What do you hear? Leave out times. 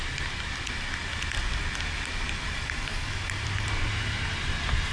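ATV engine running steadily under load as it rides along a flooded trail, with the hiss of water churned by the tyres and scattered sharp ticks and knocks from water and debris hitting the machine.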